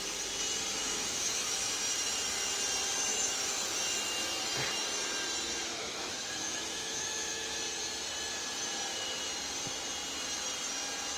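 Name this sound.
electric motor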